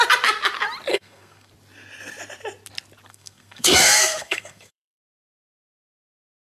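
A young man laughing loudly right up against a phone's microphone, in quick pulsing bursts. A second, louder outburst comes about three and a half seconds in.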